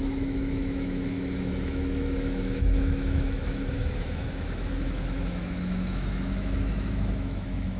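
A vehicle running steadily: a low drone with a steady hum, and a single low bump about two and a half seconds in.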